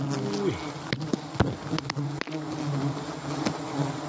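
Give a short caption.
A large swarm of giant honeybees buzzing around their exposed comb as it is cut away, a steady droning hum with many sharp ticks scattered through it.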